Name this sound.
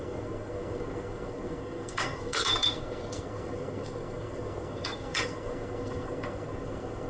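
bike tools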